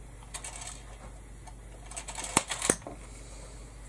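Light handling noises of a hot glue gun and fabric trim being worked along a hat brim: a soft rustle about half a second in, then a quick cluster of small clicks and taps with two sharp clicks near the three-second mark.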